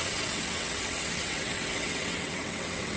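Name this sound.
steam valve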